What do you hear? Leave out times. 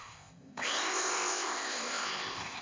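Buildskill 10 mm pistol-grip electric drill running free with a long bit in the chuck, its whine falling as it winds down.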